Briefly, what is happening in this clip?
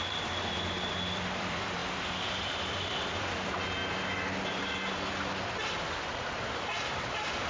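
Diesel locomotive of a passenger train approaching slowly, its engine running with a steady rumble.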